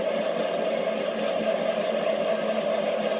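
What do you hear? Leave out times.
Benchtop metal lathe running, a steady motor and spindle whine with several fixed tones, with the chuck spinning.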